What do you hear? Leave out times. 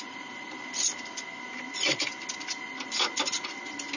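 A few light, scattered metallic clicks and clinks of small hardware and tools being handled.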